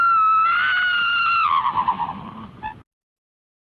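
A long, high-pitched cry held on one slightly wavering pitch. It then falls with a quaver and cuts off suddenly about three seconds in.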